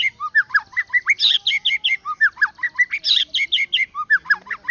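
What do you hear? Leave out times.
White-rumped shama singing. It opens with a falling trill.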